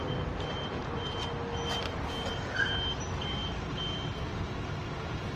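A vehicle's reversing alarm beeping steadily at a single high pitch, about two beeps a second, over a continuous low engine rumble.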